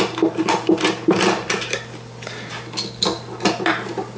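Clicking and light rattling of hard plastic being handled: a 120 mm fan frame and its connectors on a radiator, the taps thick for about two seconds and then only a few. A steady low hum lies underneath.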